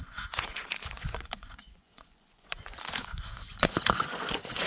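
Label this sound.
plastic bag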